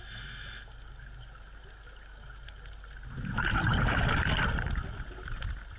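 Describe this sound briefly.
Scuba diver breathing through a regulator underwater.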